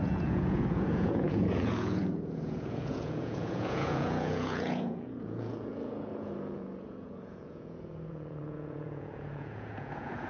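Car engines accelerating past, with two loud swells in the first half, then a lower, steadier engine note from cars pulling out.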